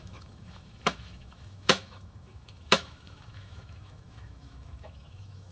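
Kitchen knife chopping tomatoes on a cutting board: three sharp knocks of the blade hitting the board about a second apart, with a couple of fainter taps.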